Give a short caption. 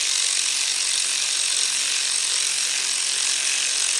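Power ratchet running a bolt in.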